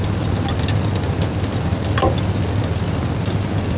Sound of wood charcoal slow burning. very clean recording.